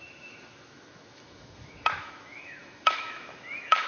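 Three hammer blows on a wooden fence post, about a second apart, each sharp with a short metallic ring.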